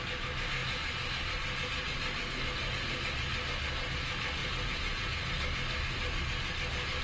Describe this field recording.
soundmap international, social ambiences/ listen to the people - in & outdoor nearfield recordings